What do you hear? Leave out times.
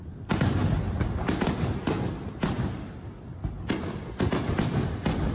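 Fireworks display with aerial shells bursting in volleys: several sharp bangs in quick succession, each cluster trailed by a low rumble, with short lulls between volleys.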